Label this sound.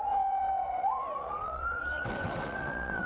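siren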